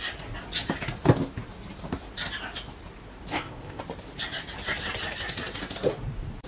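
A miniature pinscher's claws scratching and clicking at a closed door and on the laminate floor in quick, irregular strokes, busiest about four to six seconds in. This is the door-scratching of a dog with separation anxiety.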